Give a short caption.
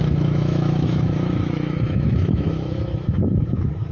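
A motor vehicle engine, most like a passing motorcycle or car, running steadily.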